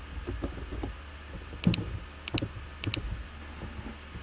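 Computer mouse clicking: three quick press-and-release double clicks about two seconds in, half a second apart and then another half second later, over a low steady hum.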